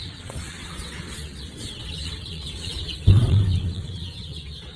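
Many small birds chirping together, a steady scatter of short, high, falling chirps. About three seconds in there is a brief dull rumble.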